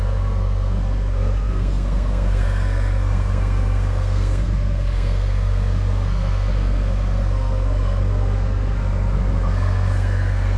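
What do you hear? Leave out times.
John Deere 60G mini excavator's diesel engine running steadily, heard from the operator's seat, with a faint whine that rises and falls several times as it works.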